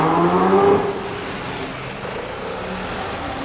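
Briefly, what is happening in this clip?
Supercar engine revving: a steady engine note.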